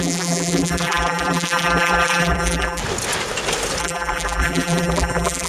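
Wind buffeting the microphone, with water splashing along a sailing dinghy's hull and a stronger rush of wind about one and a half seconds in.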